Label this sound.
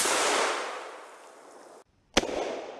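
shotgun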